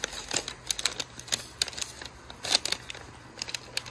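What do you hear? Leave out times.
Brown paper bag rustling and crinkling in short, irregular crackles as it is folded and pushed into place by hand.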